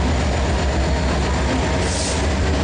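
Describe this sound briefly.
Diesel locomotive passing close along the platform.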